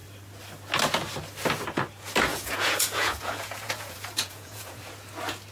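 Belongings being rummaged through and handled: a string of knocks, clatters and rustles, loudest about two seconds in, then lighter handling, over a faint steady hum.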